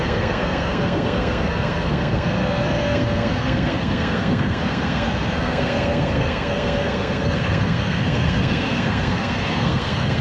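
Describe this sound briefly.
Boeing 787-8's GEnx-1B turbofans at takeoff thrust during the takeoff roll, a steady loud jet noise as the airliner heads away down the runway.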